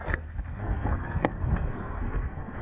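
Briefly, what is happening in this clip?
A large fish thrashing at the surface of a pond, water splashing and slapping irregularly and growing louder.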